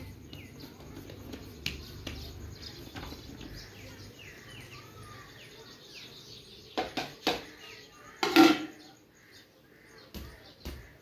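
Small birds chirping repeatedly in the background over a low hum. A few sharp knocks come about seven and seven and a half seconds in, and a louder ringing clank comes about eight and a half seconds in.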